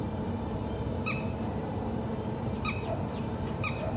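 Three short, high squeaky calls, the first about a second in, over a steady low background rumble.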